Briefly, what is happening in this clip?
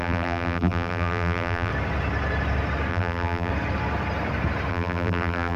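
Truck engine running steadily under way, heard from inside the cab: a low, even drone with several steady tones layered through it.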